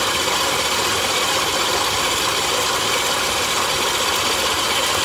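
Stand mixer motor running steadily at speed, beating butter with brown and white sugar in its steel bowl.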